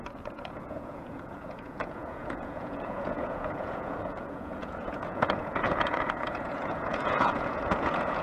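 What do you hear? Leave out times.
Three-rail O gauge tinplate model train pulling away.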